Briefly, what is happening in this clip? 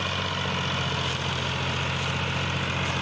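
Farm tractor's diesel engine running steadily under load as it slowly pulls a heavily loaded sugarcane trolley.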